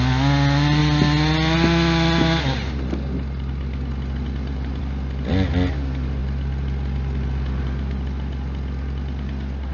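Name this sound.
chainsaw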